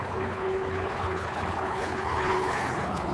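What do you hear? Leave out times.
Motor-vehicle noise outdoors.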